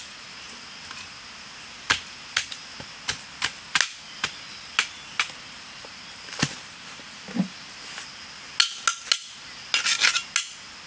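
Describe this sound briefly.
Machete and hoe knocking against wood: sharp, irregular knocks and clacks.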